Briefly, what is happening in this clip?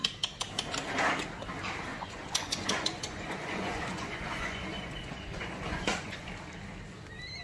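Light taps and clicks of fingers and a plastic plate while nestling birds are hand-fed, including short runs of quick ticking.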